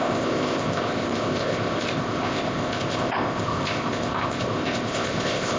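Sea bass fillet sizzling skin-down in a very hot frying pan, a steady hiss as the skin crisps, with a few sharp knocks of crockery and pans, the loudest about three seconds in.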